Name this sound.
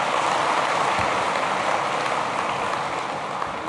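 applause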